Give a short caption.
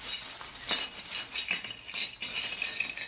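Clear plastic wrapping crinkling as it is pulled off a set of miniature brass tea cups and their wire stand. Later, small brass cups click and clink against each other and against the wire stand as they are handled.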